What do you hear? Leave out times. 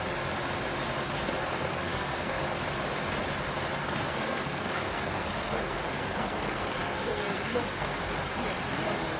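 Multi-layer belt dryer for puffed snacks running with its chain-driven conveyors: a steady machinery noise with a few steady high-pitched whine tones over it.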